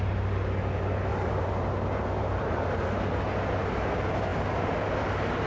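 Steady, even rumble of an approaching Union Pacific diesel locomotive heard from a distance, with a constant low hum under a wind-like noise.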